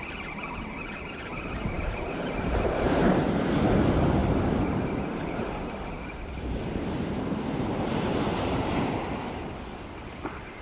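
Sea waves washing onto the beach, the surf swelling up twice, with wind buffeting the microphone.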